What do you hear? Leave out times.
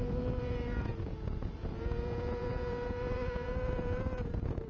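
Yamaha R6 race bike's 600cc inline-four engine running hard at high revs. Its pitch climbs, steps down and dips again and again as the rider shifts gear and rolls the throttle on and off through corners. Wind noise runs underneath.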